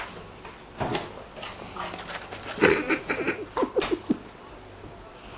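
A dog crunching potato chips, with sharp crunching clicks scattered through and a busier run of them in the middle, mixed with a few short pitched sounds.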